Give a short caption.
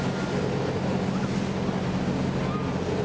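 Tour boat's engine running with a steady low drone, with water rushing past the hull and wind buffeting the microphone.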